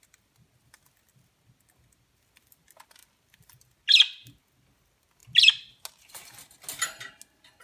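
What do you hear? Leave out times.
Budgerigars cracking millet seeds off a millet spray, heard as scattered soft clicks and ticks.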